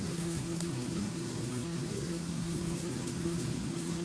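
Steady machine hum with an even hiss, unchanging throughout, with faint taps of a small knife cutting through bell pepper on a cutting board.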